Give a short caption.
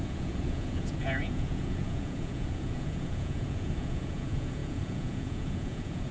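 Steady low rumble of a parked car running, heard from inside its cabin.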